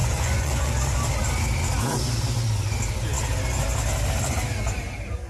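A car engine running loud and close, a steady low rumble, with a short sharp noise about two seconds in; it fades out near the end.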